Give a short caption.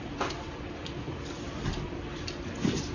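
Small, scattered clicks and cracks of boiled shrimp shell being peeled apart by hand.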